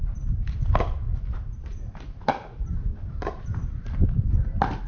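Pickleball paddles striking a hard plastic ball during a rally: several sharp pops roughly a second apart, with shuffling footsteps on the court surface.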